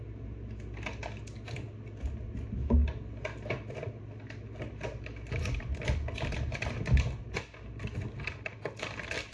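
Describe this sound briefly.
Plastic action-figure packaging being cut and worked open by hand.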